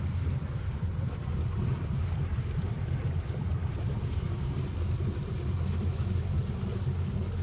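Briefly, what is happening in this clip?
A MerCruiser boat engine being cold-started.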